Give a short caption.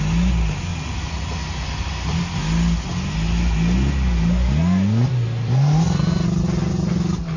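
Off-road buggy's engine revving hard in repeated swells, its pitch climbing and dropping again and again as it claws up a loose dirt bank.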